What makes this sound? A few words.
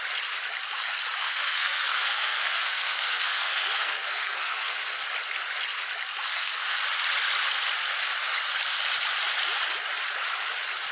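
running water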